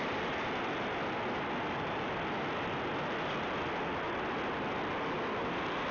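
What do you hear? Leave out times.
Machinery of a steel section rolling mill running as hot bar passes through: a loud, steady industrial din with no single event standing out.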